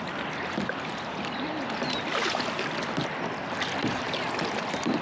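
Kayaks being paddled through calm water: paddle blades dipping and splashing, with a few sharp knocks scattered through.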